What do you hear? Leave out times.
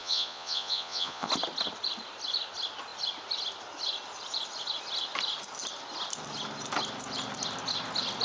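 Dogs' paws and claws clicking and scuffing on wooden deck boards as a large bloodhound and Lab puppies move about, over a fast, steady, high-pitched ticking pattern.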